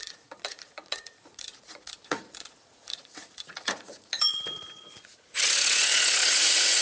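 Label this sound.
power tool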